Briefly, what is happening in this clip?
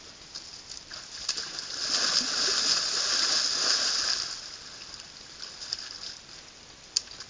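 Bull elk splashing and sloshing in a muddy wallow.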